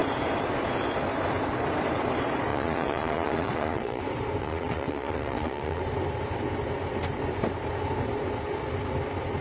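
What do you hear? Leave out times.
Metal lathe running steadily, spinning a motorcycle cylinder block in its chuck while the bore is machined, with a few abrupt shifts in tone.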